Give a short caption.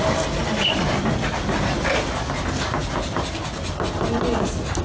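A white chalk-like drawing stick scratching on brown paper board in many short, quick strokes, with faint voices in the background.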